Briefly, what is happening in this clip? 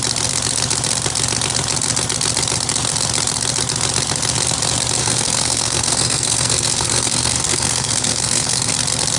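Holden HG drag car's race engine idling loudly and steadily at a standstill.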